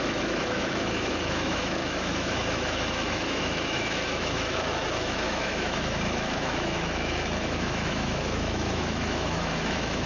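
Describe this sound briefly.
Eurocopter EC135 helicopter hovering low and setting down on its skids: steady turbine whine over the rushing beat of the rotor.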